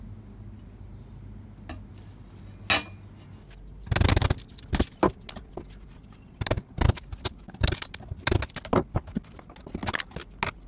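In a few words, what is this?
hand tool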